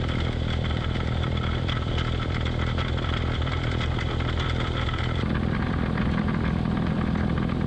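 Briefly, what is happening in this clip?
Kioti DK40se tractor's diesel engine and rear-mounted MK Martin PTO snowblower running steadily while throwing snow.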